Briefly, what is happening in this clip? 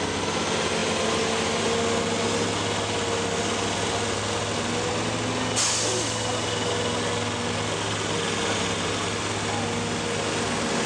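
Diesel engine of a Renault heavy-haul tractor unit running steadily at low speed while it pulls an oversize load.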